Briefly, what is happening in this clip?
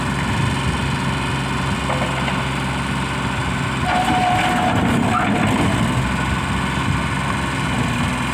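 Komatsu PC20 mini excavator's small diesel engine running steadily as the machine works on the truck's loading ramps.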